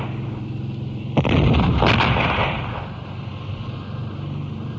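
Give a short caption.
Artillery fire.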